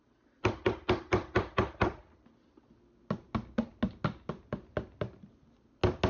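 A plastic bottle of Hidden Valley Ranch dressing shaken hard upside down to get the last of the dressing out, making rapid knocks about four or five half a second in three runs: a loud run about half a second in, a softer run in the middle and a loud run near the end.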